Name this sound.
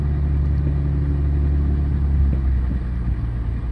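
gunshot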